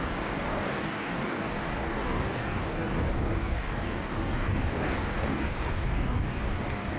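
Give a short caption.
Surf and waves washing, with wind buffeting the microphone.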